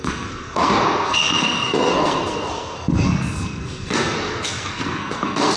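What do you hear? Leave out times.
Tennis rally on an indoor hard court.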